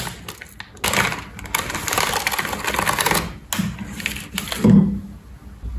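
Crinkly plastic instant-ramen packet rustling and crackling as it is handled and the noodle block and sauce sachets are pulled out, with a louder soft thump about four and a half seconds in as something is set down.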